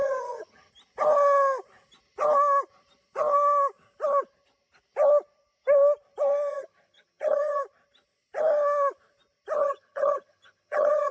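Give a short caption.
Bluetick coonhound barking treed.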